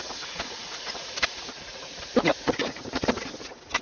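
A steady hiss under scattered knocks and taps at a plastic cutting board, with a quick run of them a little past halfway.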